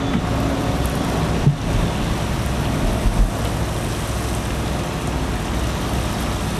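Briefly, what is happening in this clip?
Wort recirculating on a Clawhammer Supply 120 V brew-in-a-bag system.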